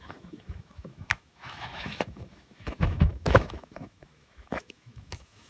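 Handling noise close to the microphone: scattered clicks, a short rustle, and a few low thumps about three seconds in, the loudest of them.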